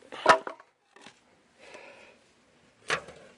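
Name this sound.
washtub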